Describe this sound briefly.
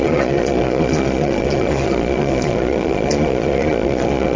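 Close-up mouth sounds of chewing sauce-covered nachos: soft, wet chewing with a few sharp clicks.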